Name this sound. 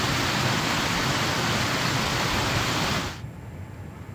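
running water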